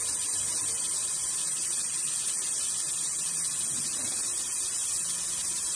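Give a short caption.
Automatic kettle-bottom sanding machine's abrasive belt grinding the bottom of a spinning metal kettle.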